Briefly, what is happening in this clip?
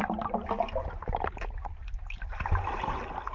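Muffled sloshing and gurgling of pool water heard through a GoPro held underwater, over a steady low rumble, with irregular knocks and clicks against the camera.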